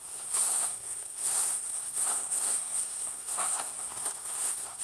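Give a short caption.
A plastic bag of empty plastic lip gloss tubes crinkling as it is handled, with the small tubes clattering against each other and the hard plastic container.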